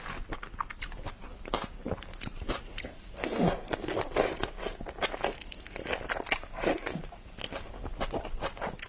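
Close-miked mouth sounds of eating whole raw marinated shrimp: shells crackling and crunching as they are bitten, with wet smacking and sucking. A louder wet stretch about three and a half seconds in as the shrimp is pulled between the lips.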